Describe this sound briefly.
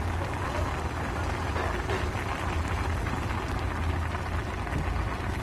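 Instant ramen boiling in a pot on a gas burner: a steady hiss and bubbling over a constant low burner rumble.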